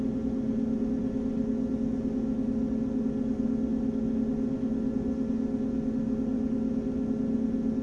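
Steady low hum with a few fainter steady tones above it, unchanging, with no other sounds.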